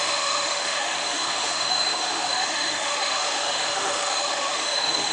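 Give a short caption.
Electric paint spray gun running steadily while spraying a coat of paint onto a cabinet: a continuous hiss with a faint steady whine.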